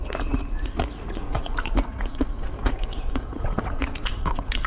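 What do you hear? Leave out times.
Close, dense crunching and crackling as frozen ice is bitten and chewed, first ice balls packed with seeds.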